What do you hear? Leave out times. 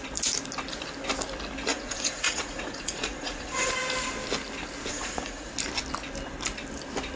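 Close-up eating sounds of spicy instant noodles: chewing, with scattered sharp clicks of plastic chopsticks against a ceramic plate.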